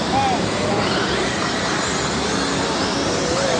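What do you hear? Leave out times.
Several radio-controlled late model race cars running laps on a dirt oval, their motors whining up and down in pitch as they pass, over a background of people's voices.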